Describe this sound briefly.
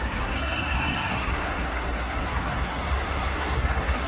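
Diesel trains idling and moving slowly at a station: a steady low engine rumble, with a few faint, brief high squeals from time to time.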